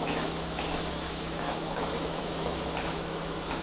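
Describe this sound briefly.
Wooden spatula stirring diced bottle gourd in a kadai.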